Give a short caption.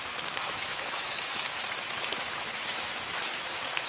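Pot of eggs boiling hard over a wood fire: a steady bubbling hiss of the water, dotted with small pops and crackles.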